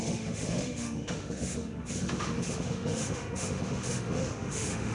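Aerosol spray-paint can hissing in short repeated bursts over a steady low hum.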